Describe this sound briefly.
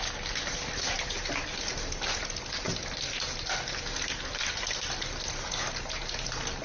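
A litter of three-week-old German Shorthaired Pointer puppies lapping and slurping wet mash from a tray: a dense, steady crackle of small wet smacks and licks, with a few sharper clicks.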